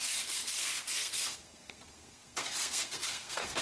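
Chip brush scrubbing liming wax into the crevices of a painted wood panel: a run of short bristly strokes about two a second, a pause of about a second in the middle, then more strokes.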